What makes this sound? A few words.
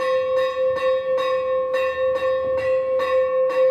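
bell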